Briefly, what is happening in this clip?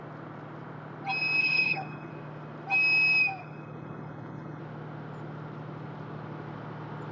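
DF200 diesel-electric locomotive's engine working hard as it hauls a heavy freight train upgrade.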